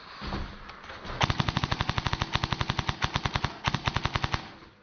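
Airsoft replica guns firing full-auto: a rapid, even string of shots lasting about two seconds, then a shorter burst after a brief pause.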